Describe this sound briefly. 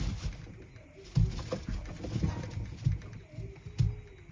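A young fox bounding and pouncing as it plays with a chew treat: irregular thumps and taps of paws and treat hitting the floor, with a handful of sharper knocks.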